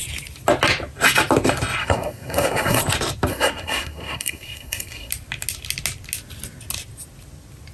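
Handling noise from a jointed blank-body action figure being posed by hand: scattered light clicks of its plastic joints and soft rubbing, with a cluster of sharp clicks about a second in and more a few seconds later.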